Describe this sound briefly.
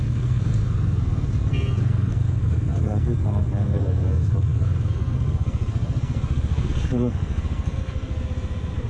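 Motorcycle ride heard from the rider's own bike: the KTM Duke 390's single-cylinder engine running under way under heavy wind rumble on the camera microphone.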